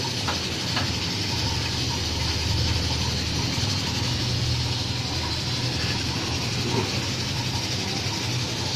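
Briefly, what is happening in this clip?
Gas stove burner running with a steady hissing rush, with a few faint clinks of a spoon stirring a small steel bowl heating over it.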